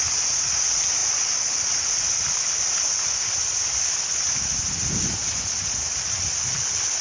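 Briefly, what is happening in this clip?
Park fountain's water jet falling and splashing into its stone basin: a steady, even rushing hiss of water.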